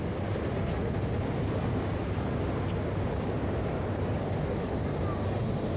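Steady rushing of wind and distant ocean surf, an even noise with no distinct events.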